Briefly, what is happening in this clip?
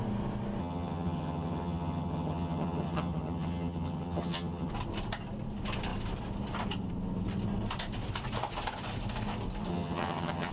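Turbocharged flat-four engine of a 2002 Subaru Impreza turbo wagon running hard, heard from inside the cabin, its pitch climbing and dropping several times with gear changes. Frequent sharp cracks and knocks from gravel and the rough road hit the car's body throughout.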